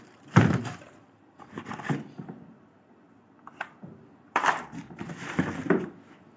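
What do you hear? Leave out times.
Clear plastic wrapping crinkling and rustling, with cardboard scuffs and dull thumps of hard plastic parts, as a boxed canister vacuum cleaner, its hose and floor nozzle are handled and unpacked. The noises come in irregular bursts with short quiet gaps.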